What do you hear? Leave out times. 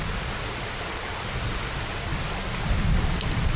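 Small freshly lit fire of birch-bark shavings and twigs crackling, with a few sharp pops.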